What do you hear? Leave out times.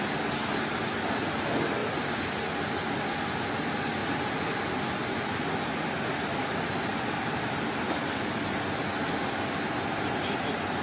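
Multi-saw circular-saw cant machine and its feed line running: a steady, loud din of electric motors, chain conveyors and spinning saw blades.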